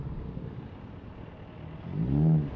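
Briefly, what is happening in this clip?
Subaru Impreza's flat-four engine accelerating hard.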